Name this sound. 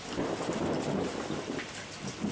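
thunderstorm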